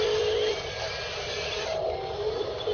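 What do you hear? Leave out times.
Small electric motors and gearboxes of RC construction models whining and grinding, with the pitch rising and falling: a tracked RC bulldozer drives over dirt while an RC articulated dump truck tips its bed.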